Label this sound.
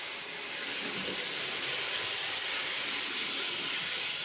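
model train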